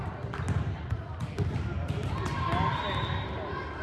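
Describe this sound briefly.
Busy gymnasium din: many voices talking and calling out, with volleyballs bouncing and smacking on the hardwood floor in short sharp knocks, and a few brief high squeaks.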